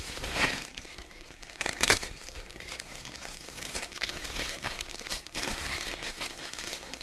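Clear plastic garment bags crinkling and rustling as they are handled. A few sharper crackles stand out, the loudest about two seconds in.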